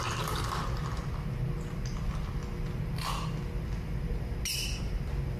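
Iced coffee in a plastic cup stirred with its straw, then sipped through the straw: a few short sipping sounds about two and a half and four and a half seconds in, over a low steady room hum.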